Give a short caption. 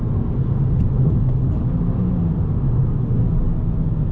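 Fiat Punto's 1.4 Fire naturally aspirated four-cylinder engine running steadily while driving, heard from inside the cabin with road rumble and tyre noise from the wet road.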